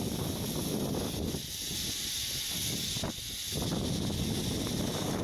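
Wind buffeting the microphone during a zip-wire ride, over a steady high hiss from the trolley running along the steel cable. A single sharp click comes a little past halfway.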